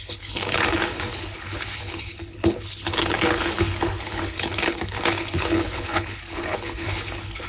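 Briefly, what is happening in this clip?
Pink gym chalk crunching and crumbling close to the microphone: irregular sharp cracks, sometimes several in quick succession, with gritty crumbling between them.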